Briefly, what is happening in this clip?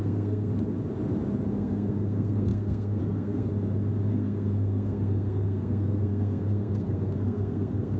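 Bombardier Dash 8-Q400's turboprop engines and propellers at takeoff power, heard inside the cabin: a loud, steady drone with a strong low hum, through the takeoff roll and liftoff.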